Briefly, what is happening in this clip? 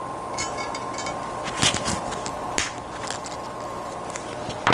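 Light metallic clicks and taps of steel tweezers and a tiny coil spring being handled and fitted into a model car chassis.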